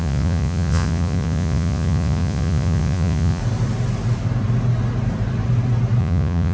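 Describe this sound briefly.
Steady low hum of commercial kitchen machinery.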